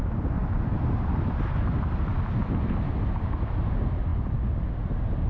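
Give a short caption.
Wind and road noise from a car driving.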